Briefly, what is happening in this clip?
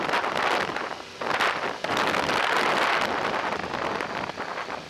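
Wind buffeting the microphone on a moving Yamaha motorcycle, gusting unevenly, with the bike's engine running underneath.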